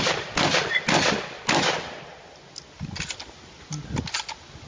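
Four gunshots in quick, even succession, about half a second apart, then a few fainter clicks and knocks of gun handling.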